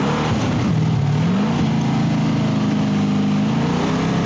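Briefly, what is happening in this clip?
Big-block V8 engine of a rock-crawling buggy on Rockwell axles, revved in short, repeated bursts under load as it climbs a rock ledge.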